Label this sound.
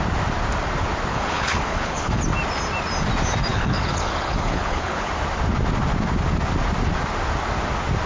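wind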